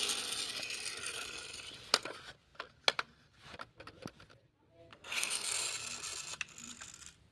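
Toy fire truck's pull-back motor whirring twice, each run fading over a second or two, with a few sharp plastic clicks and knocks between.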